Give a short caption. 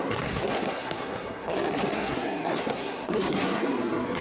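Consumer aerial fireworks bursting overhead.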